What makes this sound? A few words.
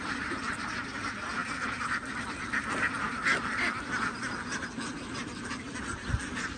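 duck flock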